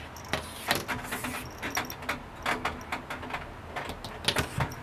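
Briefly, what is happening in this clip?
A kitten's paws and claws scrabbling, tapping and scratching on a towel-covered plastic windowsill as it pounces and twists after a wand toy: many irregular small clicks and scratches.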